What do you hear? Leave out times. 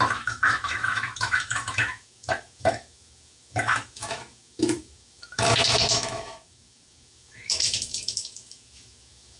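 Water splashing and dripping at a bathroom sink: a string of short splashes, with one longer, louder splash late on.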